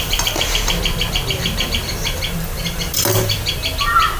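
A small bird chirping rapidly, a steady run of short high chirps about seven a second. There is a single sharp knock about three seconds in.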